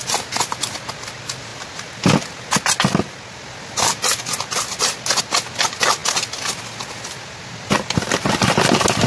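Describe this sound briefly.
Gravel and dirt clattering on a prospecting classifier's mesh screen over a plastic bucket.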